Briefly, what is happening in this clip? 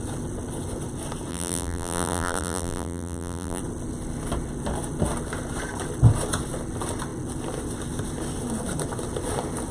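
Wired Christmas ribbon rustling and crinkling as it is twisted into loops on a dowel bow maker, over a steady low hiss.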